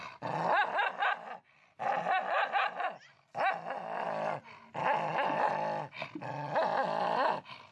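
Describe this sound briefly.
Dog snarling and growling.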